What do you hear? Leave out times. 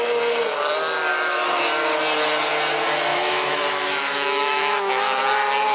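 Several 270cc microsprint race cars' single-cylinder engines running flat out together.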